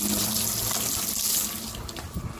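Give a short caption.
Many thin water jets from a submersible utility pump driving a homemade PVC bottle-washer manifold, spraying about 12 feet up and falling back as spray onto pavement and grass: a steady hiss of water with scattered drops hitting.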